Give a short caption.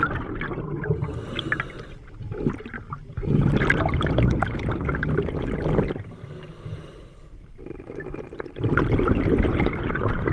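Scuba regulator breathing underwater.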